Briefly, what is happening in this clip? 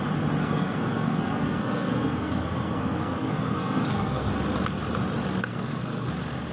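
Steady road traffic: jeepneys, cars and motorcycles driving past, a continuous mix of engine hum and tyre noise.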